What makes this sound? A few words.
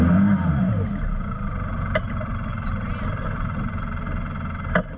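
UTV engine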